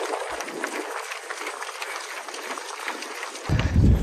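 Scattered clapping from roadside spectators as a runner passes, an even patter of hands. Near the end a gust of wind rumbles on the microphone.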